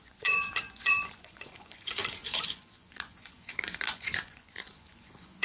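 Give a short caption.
Two cats eating dry kibble, crunching with irregular clicks and clinks of food and teeth against a ceramic bowl and a stainless steel bowl.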